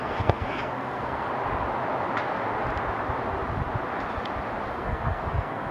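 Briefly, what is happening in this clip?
Strong wind blowing steadily.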